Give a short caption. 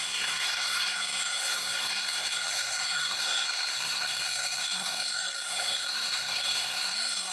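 Record Power RSBG8 bench grinder running while a steel bowl gouge is ground freehand on its coarse 60-grit grey wheel: a steady, unbroken grinding of steel on the stone with a high whine, as the bevel is sharpened.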